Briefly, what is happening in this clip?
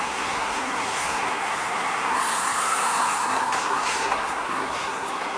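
Heavy diesel semi-trucks driving past on a highway, their engine and tyre noise rising and fading as each goes by.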